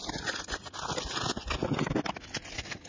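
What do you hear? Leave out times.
Plastic shipping envelopes being torn open and comic books in bubble wrap and cardboard pulled out and handled: a continuous jumble of tearing, crinkling and scraping of plastic, bubble wrap and cardboard.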